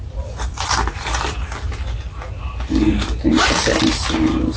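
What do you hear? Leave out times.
Handling noises from a Louis Vuitton monogram canvas Recto Verso wallet being turned over and opened in the hands: rustling and scraping of canvas and leather.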